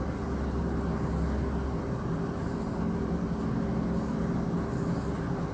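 Steady low mechanical hum with a few faint steady tones in it, like a running fan or distant engine, unchanging throughout.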